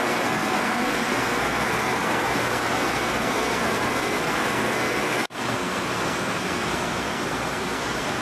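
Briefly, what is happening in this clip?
A DMC Unisand 2000 wide-belt sander running with a cabinet door panel on its feed belt: a loud, steady rushing noise among other woodshop machinery.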